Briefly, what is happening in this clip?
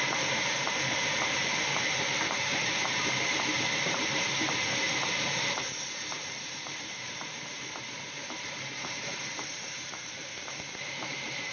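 Sawmill band saw ripping lengthwise through a log on its carriage: a loud, steady hiss of the blade in the wood over the running machine, with a thin steady whine, rising and falling in strength a few times as the cut goes on.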